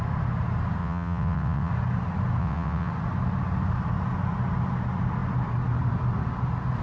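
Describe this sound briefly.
Steady low vehicle rumble heard from inside a car's cabin, slowly fading.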